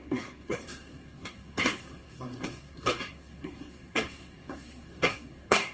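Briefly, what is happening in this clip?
Steel pots and lids clattering as they are handled.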